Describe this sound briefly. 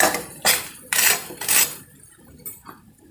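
A metal spatula scraping and knocking against a frying pan as fried bread slices are moved about in hot oil, about five short strokes with quieter gaps between.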